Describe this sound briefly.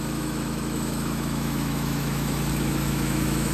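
Wood-Mizer LT15 Wide portable band sawmill running steadily under load as its band blade saws through a pine cant.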